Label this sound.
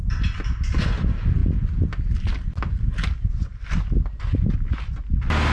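footsteps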